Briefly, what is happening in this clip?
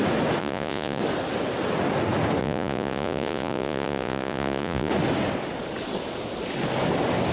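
Small waves breaking and washing up a sandy beach.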